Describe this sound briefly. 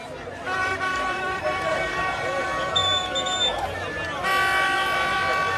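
A vehicle horn sounded in long steady blasts.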